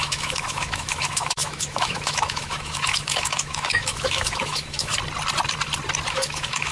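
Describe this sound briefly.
Close-miked eating sounds: wet chewing and lip-smacking of a mouthful of curry and rice, with the squish of rice being mixed into curry by hand, a dense run of small wet clicks.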